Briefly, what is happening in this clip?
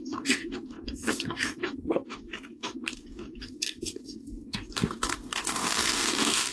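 A person eating a flaky cream-filled croissant: crisp pastry crackles and chewing throughout.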